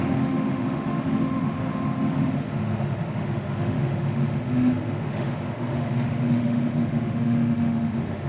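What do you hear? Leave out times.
CAT 950GC wheel loader's diesel engine running steadily under load while it pushes snow with a Metal Pless snow pusher. The engine note shifts slightly a few times.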